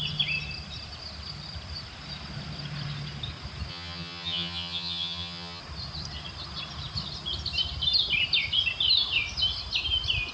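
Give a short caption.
Songbirds singing in a garden.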